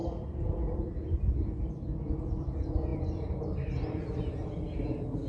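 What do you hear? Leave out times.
Distant jet airliner rumbling steadily overhead, unseen above the cloud, easing off slightly as it goes. Small birds chirp briefly now and then over it.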